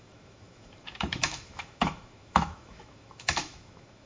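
Computer keyboard keys pressed in a few separate clicks and short runs, between about one and a half and three and a half seconds in.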